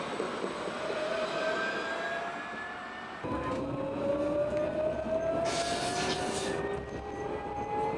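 Electric tram's traction motors whining and rising steadily in pitch as it accelerates along the track, over a running rumble of wheels on rail. The whine breaks off about three seconds in and a fresh rising whine starts, with a short high hiss partway through it.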